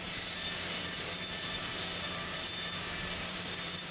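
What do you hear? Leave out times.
High-speed dental handpiece running steadily as its straight fissure burr grinds a cavity into the occlusal surface of a typodont molar, giving a high whine over a gritty grinding sound. A constant low hum sits underneath.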